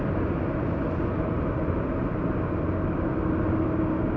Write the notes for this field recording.
night drones from the sewage works